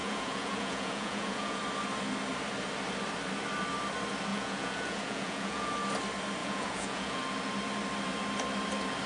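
Steady hum of an electric fan motor running, with a few faint scrapes of a carving knife shaving wood.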